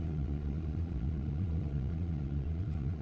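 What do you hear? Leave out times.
Steady low rumble of a Boeing 777-300ER airliner with its GE90 engines running.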